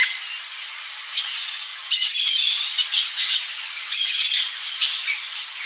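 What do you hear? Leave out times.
A mixed flock of feeding birds, yellow-chevroned parakeets and tanagers, calling: high, shrill chirps and chattering calls in busy bouts with short lulls between.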